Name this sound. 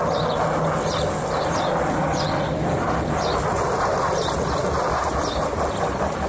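garden hose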